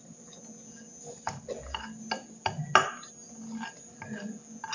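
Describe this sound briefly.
Metal spoon scraping and clinking against a plate of food: a series of sharp strokes.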